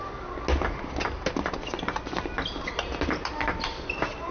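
Table tennis ball clicking off rackets and the table in a fast doubles rally: a quick, irregular run of sharp ticks, the loudest about two-thirds of a second in.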